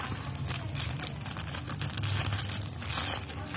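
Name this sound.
plastic bag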